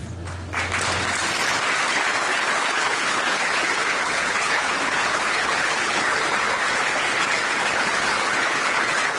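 Audience applauding, the clapping starting about half a second in and holding steady.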